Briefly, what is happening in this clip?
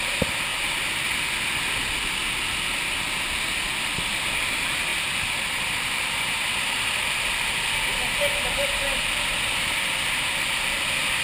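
Steady rush of a river and waterfall.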